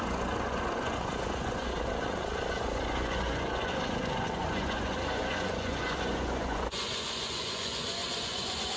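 Eurocopter EC135 air-ambulance helicopter lifting off, its rotor and twin turbines running loud over a deep rumble. About six and a half seconds in, after a cut, the helicopter is on the ground with rotors turning and a turbine whine that slowly rises in pitch.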